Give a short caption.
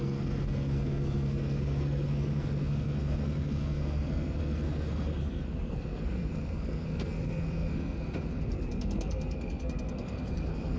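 Bharat Benz coach's diesel engine running under way with road and tyre noise, heard from inside the bus's front cabin; its pitch shifts now and then.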